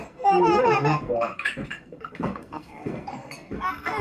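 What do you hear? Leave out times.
A toddler laughing in high-pitched peals.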